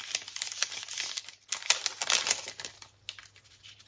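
Clear plastic cellophane packet crinkling as hands open it and slide out chipboard embellishments; the irregular crackling is busiest at first and dies away in the last second.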